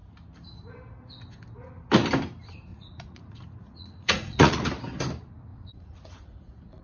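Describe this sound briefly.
Flat hand file scraping in repeated strokes across a wooden knife handle and its pins, shaping the scales flush.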